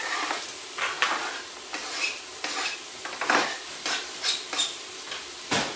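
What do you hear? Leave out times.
Kitchen utensils, a chopping board and pans clattering irregularly as a cooking station is cleared.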